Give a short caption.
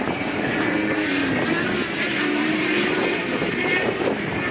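Several racing motorcycle engines running at once across the circuit, their pitches rising and falling as they rev.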